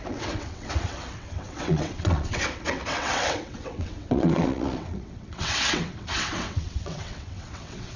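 A cardboard gift box handled on a wooden tabletop: the inner tray slides out of its sleeve with rubbing and scraping, and the lid is lifted off, with two knocks as box parts are set down, about two and about four and a half seconds in.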